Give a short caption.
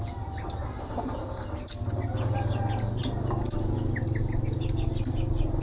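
Sharp cracks, snaps and clicks of a snack being broken apart and peeled by hand and chewed, scattered irregularly.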